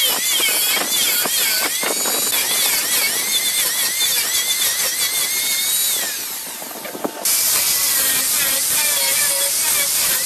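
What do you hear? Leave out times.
Handheld electric angle grinder running with a carving and sanding attachment pressed into hardwood, its high whine wavering up and down as the disc bites and eases off, over a rasping grinding hiss.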